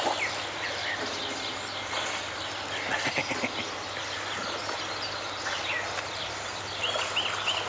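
Water splashing and churning as a tiger swims and grabs a floating wooden board in a pool. Small birds chirp throughout, with a quick run of repeated calls near the end.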